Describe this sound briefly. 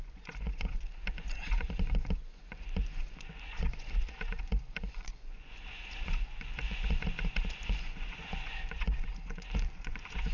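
Rossignol skis turning through soft snow on a steep run: a hiss and scrape of the skis on the snow that swells with each turn, over a low rumble and many small clicks.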